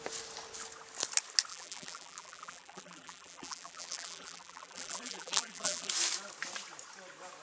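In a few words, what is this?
stream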